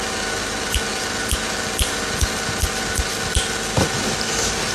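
A run of seven sharp clicks, about two to three a second, coming slightly faster toward the end, followed by one softer knock.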